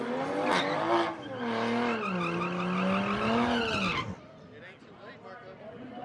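Dodge Charger launching from the drag-strip starting line and accelerating away. The engine note dips in pitch, holds low, then climbs again, and the sound drops away sharply about four seconds in.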